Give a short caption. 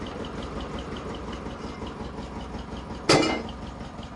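An old tractor's engine idling steadily while its crane loads logs onto a timber trailer.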